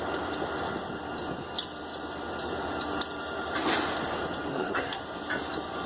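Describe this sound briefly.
Diesel locomotive idling steadily while it turns on a railroad turntable.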